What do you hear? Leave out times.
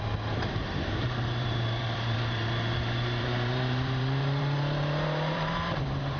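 BMW K1300R's inline-four engine pulling under way over steady wind rush.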